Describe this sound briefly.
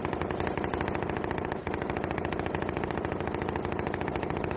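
Dense, sustained automatic gunfire from many weapons firing at once, the heavy exchange of fire of an armed clash, with a few louder bangs standing out.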